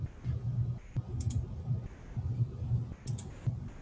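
Two faint computer mouse-button clicks, each a quick double tick, about one and a half seconds in and again a little after three seconds, over a faint low rumble.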